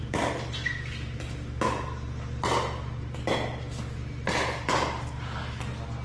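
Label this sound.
pickleball paddle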